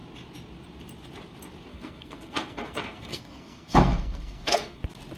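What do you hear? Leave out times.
Metal spoon scraping and tapping as sauce is spread over slices of toasted bread on a plate: a few light clicks.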